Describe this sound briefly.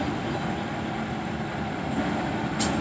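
Diesel locomotive running steadily at a distance as it shunts a rake of passenger coaches.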